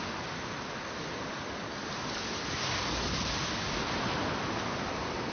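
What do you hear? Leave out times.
Atlantic surf breaking and washing around the feet of a wading angler.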